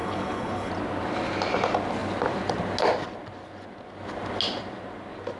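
Milk pouring from a carton into a blender jar of dates, a steady splashing, followed by small clicks and a sharp click or two as the carton's plastic screw cap is handled.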